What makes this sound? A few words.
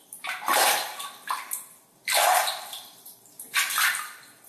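water splashing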